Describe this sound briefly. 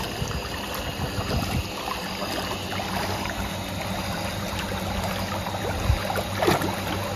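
A golden retriever swimming in a pool: steady splashing and lapping of water.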